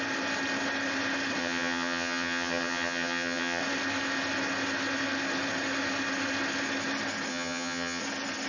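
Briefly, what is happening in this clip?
Metal lathe with a large chuck running steadily, turning a disc held with tail support on a light cut. A steady high ring and a lower hum sit over the gear and cutting noise, which is typical of a setup that the machinist says tends to chatter with this big chuck.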